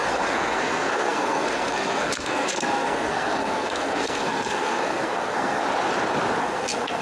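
Steady outdoor street noise heard from a moving bicycle, with a handful of sharp clicks and knocks over it, the loudest about two and a half seconds in.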